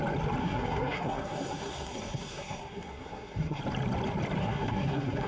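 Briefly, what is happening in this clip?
Scuba diver breathing through a regulator underwater.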